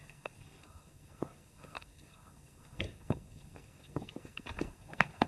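Irregular sharp taps and knocks, sparse at first and coming more often from about halfway through, over a faint outdoor background.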